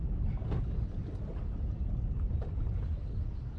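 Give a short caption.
Wind buffeting the microphone on an open boat, a steady low rumble, with water lapping at the hull and a few faint light knocks.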